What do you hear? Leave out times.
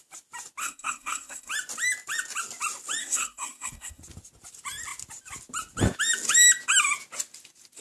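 Newborn puppies squeaking and whimpering.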